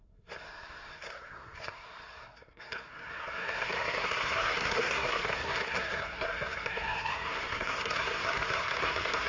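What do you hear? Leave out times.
Radio-controlled car driving on asphalt: its motor whines, rising in pitch as it speeds up, over tyre and road noise.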